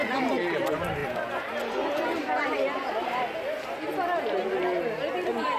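Several people talking at once: overlapping, indistinct chatter of voices.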